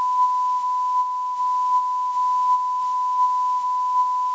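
Censor bleep: one long, steady beep tone dubbed over speech to blank out a word.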